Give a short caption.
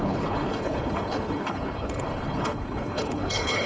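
Heavy diesel machinery running as an excavator loads earth into a dump truck.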